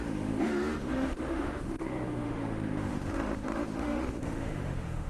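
Yamaha YZ250F dirt bike's single-cylinder four-stroke engine revving hard through a wheelie. The pitch climbs and falls again and again as the throttle is worked, with a sharp climb and drop near the end.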